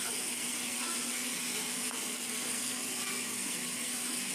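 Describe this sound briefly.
Steady hum of an engine idling, with a couple of light metallic clicks from a wrench being worked on the front steering tie rod during a manual wheel alignment.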